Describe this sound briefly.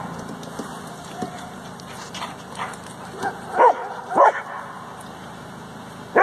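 A dog barking at a moose: single short barks at irregular gaps, about a dozen in all, with a few close pairs and triples.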